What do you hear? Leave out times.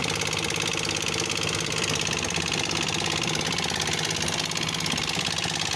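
Fishing boat's engine running steadily, a constant even drone.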